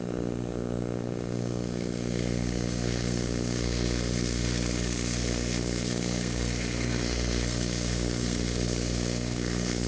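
Steady electrical buzz with many overtones under tape hiss, from a VHS tape playing back over a title card; the hiss grows stronger about two seconds in.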